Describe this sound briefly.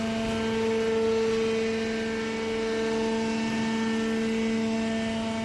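Hydraulic waste-paper baler running.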